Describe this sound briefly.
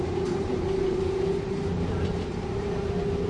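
Circumvesuviana electric narrow-gauge commuter train running, heard from inside a carriage: a steady low rumble of wheels on rail.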